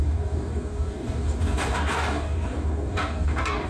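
Kitchen knife slicing tomatoes into wedges on a cutting board: a few scraping, drawn strokes of the blade through the fruit onto the board, about two seconds in and twice more near the end.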